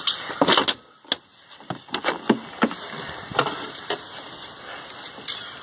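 A car hood being lifted and propped open: a run of sharp clicks and clunks from the latch, hinges and body panel, loudest about half a second in, with scattered lighter knocks for a few seconds after and then little more.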